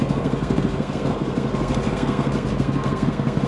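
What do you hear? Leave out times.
Large Chinese lion dance drum played in a fast, even roll of rapid beats, held steady throughout.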